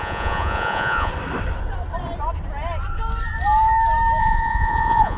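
Roller coaster train cresting the lift hill and diving into its first drop, with deep wind and track rumble building as it speeds up. Riders whoop in short cries, then let out one long held scream about three and a half seconds in.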